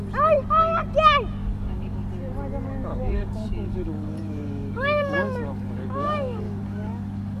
Zuschauerstimmen und startende Flugzeuge.
Audience voices and starting airplanes.